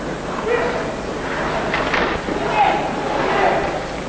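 Ice hockey arena sound during live play: a crowd murmur with scattered shouts, and a sharp knock about two seconds in, like a puck or stick striking.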